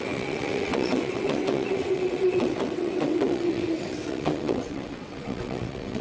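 Electric train moving past on the tracks, with wheels clacking over rail joints and a humming tone that drops slightly in pitch and fades about four and a half seconds in.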